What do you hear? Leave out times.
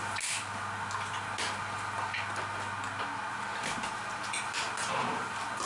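Irregular sharp slaps and clicks of hands striking and brushing together while signing, over a steady background hiss and hum.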